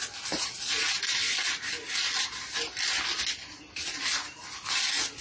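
Pages of a Bible being turned one after another: a series of quiet, short paper rustles.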